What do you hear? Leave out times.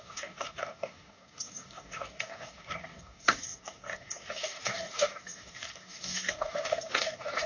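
Wire whisk beating thick ghevar batter of flour, ghee and chilled milk in a plastic bowl: rapid, irregular clicking and ticking of the wires against the bowl.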